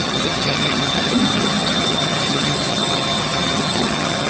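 Large engine lathe running, turning a truck axle end against the cutting tool: a steady, even machining noise with a thin high whine.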